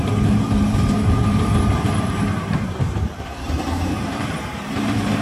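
CAT D6R bulldozer's diesel engine running with a steady low drone over rough mechanical noise, plus a thin high whine that fades out about halfway. The engine note drops off for a couple of seconds past the middle and comes back up near the end.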